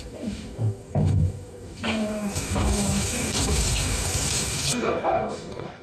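Kitchen tap running water into the sink, shut off abruptly about four and a half seconds in, with a couple of sharp knocks against the counter or sink just before and during it.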